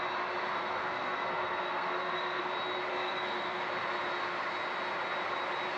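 Boeing 737-800's CFM56-7B turbofan engines at takeoff thrust as it lifts off and climbs out: a steady jet roar with a thin high whine.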